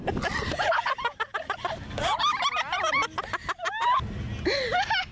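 Girls laughing and squealing, with high wavering shrieks about halfway through.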